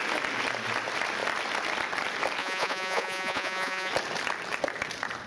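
Audience of high-school students applauding, many hands clapping steadily and starting to die away at the very end.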